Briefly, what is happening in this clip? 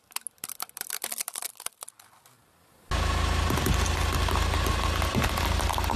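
A plastic toy water gun cracking and snapping under a car tyre. After a short quiet gap, a row of radishes is crushed under the tyre: a run of crunches and pops over a steady low engine rumble.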